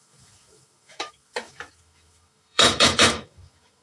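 A wooden spoon stirring thick githeri in an aluminium sufuria, with a few faint knocks against the pot. It is then rapped sharply against the pot three times in quick succession, and once more about a second later.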